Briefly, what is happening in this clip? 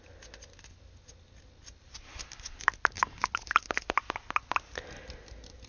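Dry mouth sounds and tongue clicks close to a microphone.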